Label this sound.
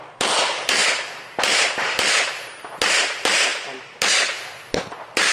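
handgun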